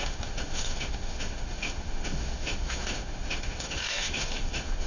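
Small metal clicks and light scraping as a brass wheel blank is handled and screwed onto a metal holder, with one louder clink about four seconds in.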